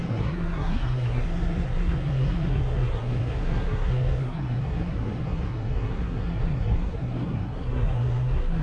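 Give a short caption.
A vehicle engine running, with a steady hum that breaks off a few times, and wind noise on the microphone.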